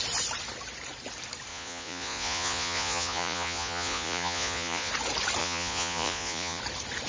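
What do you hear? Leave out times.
Water splashing and churning with many small splashes as a crowd of hybrid magur catfish thrashes at the surface of a cement tank while feeding.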